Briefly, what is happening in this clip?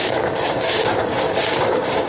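Samsung EcoBubble front-loading washing machine tumbling a wash with its door open.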